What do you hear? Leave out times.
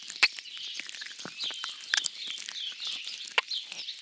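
Birdsong: a chorus of small birds chirping and twittering continuously, with many small clicks scattered through it.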